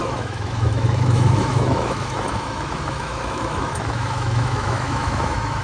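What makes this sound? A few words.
motorcycle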